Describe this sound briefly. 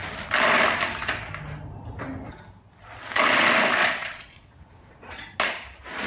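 Nails and ash being scraped and scooped off the grate inside a steel locomotive firebox.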